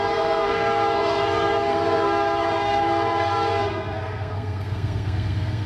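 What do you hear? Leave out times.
Multi-chime air horn on a GE C40-8W diesel locomotive leading a CSX freight, sounding long blasts for a grade crossing as the train comes up and passes, over the rumble of the diesel.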